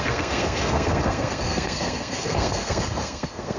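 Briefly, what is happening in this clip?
Rumble of an Airbus A320's jet engines mixed with gusty wind buffeting the microphone.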